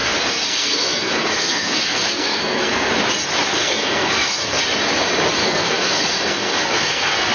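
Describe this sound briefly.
Freight train of open-top hopper and gondola cars rolling steadily past, steel wheels rumbling and clicking over rail joints.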